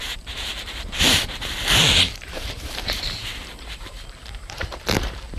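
Close-up rustling and crackling of a plastic bag being handled, with two louder short bursts of noise about one and two seconds in and a sharp click near the end.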